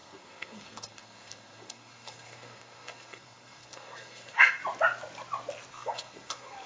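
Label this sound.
puppy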